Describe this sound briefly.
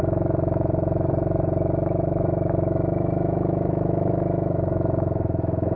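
A 125cc ATV's single-cylinder four-stroke engine running while the quad is ridden, the throttle opened and eased off several times so the engine note rises and falls.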